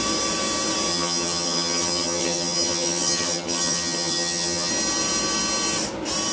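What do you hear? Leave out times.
Electric hydraulic pump of an RC model excavator running steadily with a whine of several steady tones, as the boom moves.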